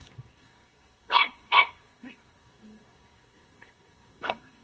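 Small dogs barking in play: two quick, sharp, high-pitched yaps a little over a second in, a fainter short one just after, and another bark near the end.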